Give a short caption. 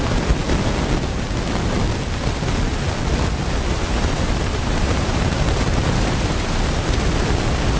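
Sustained applause from a large audience: a dense, steady clatter of clapping that keeps an even level throughout.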